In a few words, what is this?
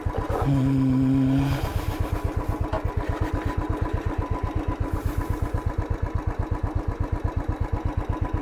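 motorcycle engine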